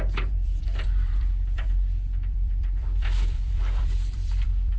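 Solar panel leads and their plastic connectors being handled: a scatter of light clicks and knocks over a steady low rumble.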